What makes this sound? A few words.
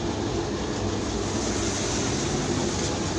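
molding machine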